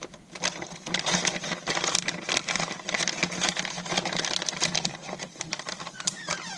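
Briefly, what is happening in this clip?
Rapid irregular clicking and crackling of bait packaging and papers being handled.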